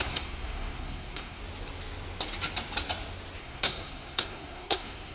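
Metal clinks of a cross-shaped wheel brace on the wheel nuts as a front wheel is being unbolted: a string of separate sharp clinks with a short ring. There is a quick cluster about halfway through and a few louder clinks later on.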